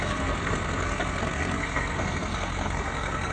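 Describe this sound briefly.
Diesel engine of a Komatsu D20P bulldozer running steadily.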